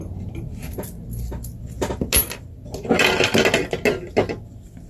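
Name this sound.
metal parts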